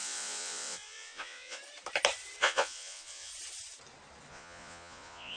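Hot clothes iron pressed onto a wet cloth over wood, the water hissing into steam, with a few light knocks as the iron is moved; the hiss dies away about four seconds in. The steam is swelling crushed wood fibres to raise a hammer dent.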